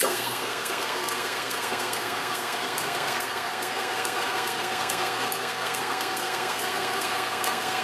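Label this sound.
metal lathe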